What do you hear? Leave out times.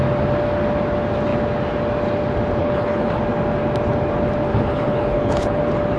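Distant Airbus A330-200 jet engines at taxi power: a steady rush of noise with one steady tone running through it.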